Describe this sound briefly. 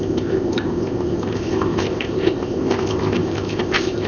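Close-miked chewing of jjajangmyeon (black bean noodles): a run of small, wet mouth clicks and smacks, over a steady hum.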